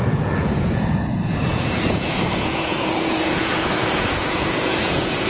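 Twin-engine jet airliner engines: a steady rumble from a jet climbing out. About two seconds in it changes to a Boeing 787-8 Dreamliner's engines on the runway, with a steady humming tone over the noise.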